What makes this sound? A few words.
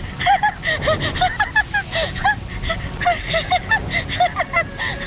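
laughter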